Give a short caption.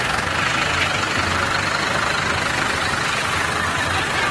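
Diesel engine of a large farm tractor running steadily at low revs, heard close up.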